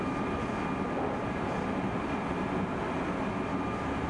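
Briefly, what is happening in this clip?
Meitetsu 3100 series electric train running, heard from inside the carriage: a steady rumble of wheels on rail at an even speed. A thin, high, steady whine comes and goes over it.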